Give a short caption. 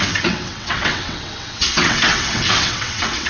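Robocap 20 N Nespresso-compatible capsule filling and sealing machine running.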